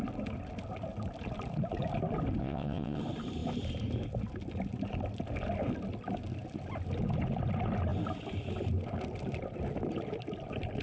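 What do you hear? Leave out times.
Underwater sound of scuba breathing.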